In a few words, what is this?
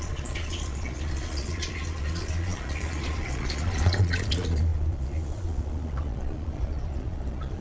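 water tap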